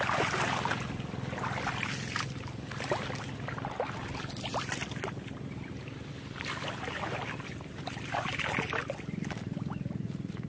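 Water splashing and sloshing as a person wades through shallow muddy water, in irregular surges, over a steady low rumble.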